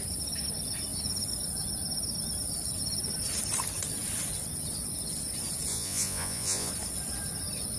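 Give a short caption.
Crickets or similar insects buzzing steadily at two high pitches over a low outdoor rumble, with faint bird chirps now and then.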